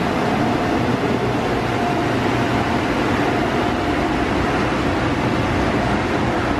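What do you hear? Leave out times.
Water sprays from the overhead gantry of a PDQ Tandem RiteTouch automatic car wash onto a car during a rinse pass, a loud, steady hiss of spray on the bodywork.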